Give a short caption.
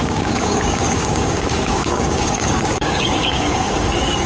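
Outdoor ambience of birds chirping over a steady high insect drone.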